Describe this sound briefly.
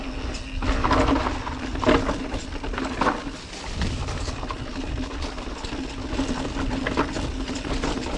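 Orbea Occam TR mountain bike rolling fast down a dirt singletrack. The tyres run over dirt and stones, the bike knocks and rattles over frequent bumps, and a steady hum sits under it all.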